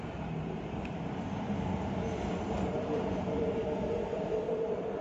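Kemei 2600 cordless hair clipper running: a steady motor buzz, with a steady hum that comes in about two seconds in.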